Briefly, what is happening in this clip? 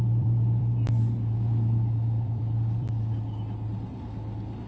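Dodge Ram pickup truck heard from inside the cab as it drives through a flooded road, its engine giving a steady low drone over the rush of tyres pushing through floodwater.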